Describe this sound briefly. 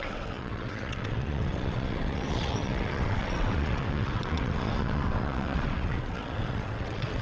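Wind buffeting the microphone of a camera riding on a moving fixed-gear bike, with steady road and tyre rumble underneath.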